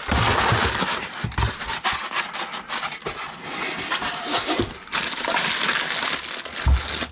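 Clear plastic wrap crinkling as a die-cast toy trailer in its plastic bag is handled and lifted out of a styrofoam packing insert. There is a single knock with a low thump about six and a half seconds in.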